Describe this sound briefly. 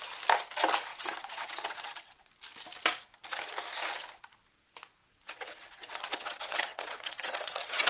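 Stiff clear plastic blister packaging crackling and crinkling as it is handled and pulled apart to free the toilet fill valve and flapper. It comes in long dense stretches broken by brief pauses.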